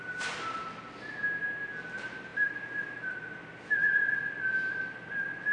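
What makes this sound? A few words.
whistling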